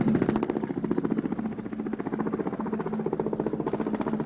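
Tandem-rotor helicopter flying low past, its rotor blades beating in a rapid, even rhythm over a steady engine tone.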